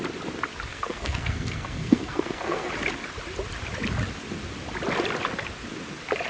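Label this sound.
wading footsteps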